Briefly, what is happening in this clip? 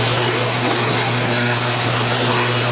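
Aquarium filter running: a steady trickle of water over a constant low hum.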